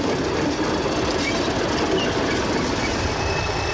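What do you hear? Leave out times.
English Electric Di-class diesel-electric locomotive running slowly under its own power on a test run, towing a dead locomotive past, with its engine running steadily and wheels clicking over the rails.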